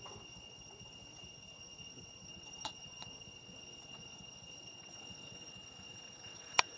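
A faint, steady high-pitched whine throughout, with a few sharp clinks of a metal spoon and steel bowls while rice is served, the loudest near the end.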